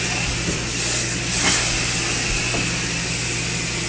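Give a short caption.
Aerosol body spray hissing in one long continuous spray, wavering slightly in strength, being applied far longer than needed.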